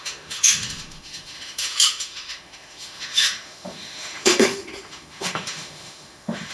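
Light metallic clinking and rattling as a spoked bicycle wheel and small tools are handled, with a louder knock about four and a half seconds in.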